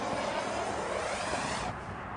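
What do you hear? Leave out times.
Fuel squirted from a nozzled can onto broken anvil parts.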